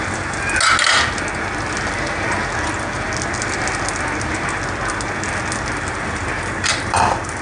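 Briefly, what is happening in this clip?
Egg and bread frying in oil on a flat pan over a low flame, a steady gentle sizzle.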